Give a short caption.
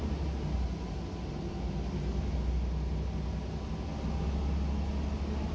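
Rear-mounted diesel engine of a Scania L94UB single-deck bus running under way, heard from inside the passenger saloon over road and body rumble. Its pitch climbs and drops back several times as the bus pulls and changes gear.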